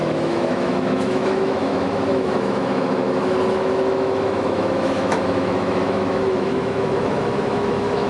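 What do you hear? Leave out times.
Interior sound of a 2011 Gillig Advantage transit bus with a Cummins ISL9 diesel and Allison B400R automatic transmission pulling away from a stop: a steady engine drone.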